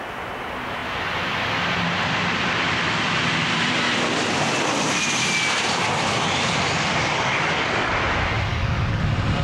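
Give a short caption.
A Boeing 757 freighter's twin jet engines at takeoff thrust.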